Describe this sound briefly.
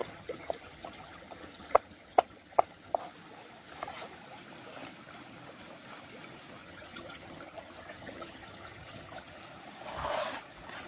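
Cleaver chopping herbs on a wooden cutting board.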